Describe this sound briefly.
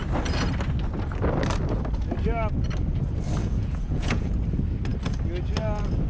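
Wind buffeting the microphone and water rushing along the hull of a sailboat under way during a tack.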